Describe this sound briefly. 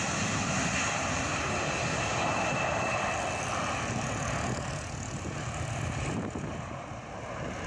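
Airbus A330-300 turbofans spooling up to takeoff thrust on the takeoff roll.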